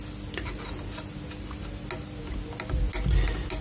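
Light, sharp clicks and low knocks from the metal levers of a 1978 Cadillac Eldorado windshield wiper motor being handled by hand. The clicks come in the last two seconds, several in quick succession.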